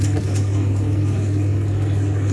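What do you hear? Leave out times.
Cake batter being stirred in a plastic mixing bowl: faint soft scrapes and a few light clicks over a steady low hum.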